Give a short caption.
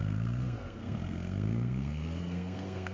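Vintage car engine revving hard.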